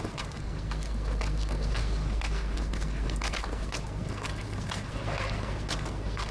Soundscapes > Urban
20251024 GranVia Walking Nature Cars Energetic
Walking, Energetic, Cars, Nature